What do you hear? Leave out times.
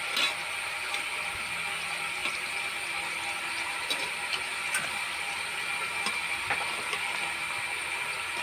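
Momos frying in hot oil in a metal kadhai: a steady sizzle, with scattered sharp clicks of a metal slotted spoon knocking against the pan as the momos are turned.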